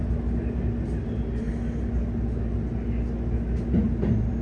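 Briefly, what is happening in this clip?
Keikyu 600 series electric train heard from inside the passenger car while running: a steady rumbling hum with a whine slowly falling in pitch as the train slows, and a few knocks from the wheels over rail joints.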